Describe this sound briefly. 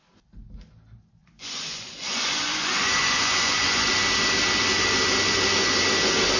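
Cordless drill boring a hole through a wooden spacer block into a dinghy's outer rail.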